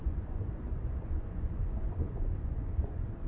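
A car being driven along a road: a steady low rumble of engine and road noise.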